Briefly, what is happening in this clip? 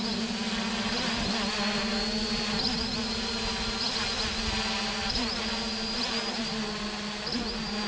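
Holybro X500 v2 quadcopter's four motors and propellers buzzing steadily while it hovers.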